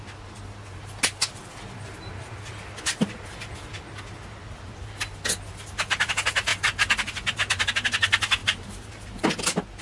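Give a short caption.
Oiled potato wedges being tossed with a spatula in a glass bowl.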